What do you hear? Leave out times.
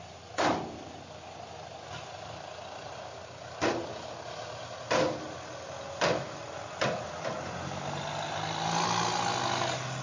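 Dump truck's engine running steadily while its raised bed tips out a load of soil.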